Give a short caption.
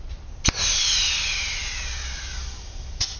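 Compressed air blasting into a seized brake caliper through its brake-hose port.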